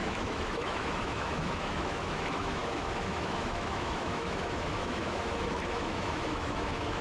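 Creek water rushing steadily over a shallow, rocky riffle, with a few faint clicks near the end.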